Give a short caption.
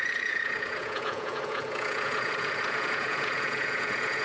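Vertical milling machine cutting the top end of a BMW motorcycle connecting rod to a 10-degree taper.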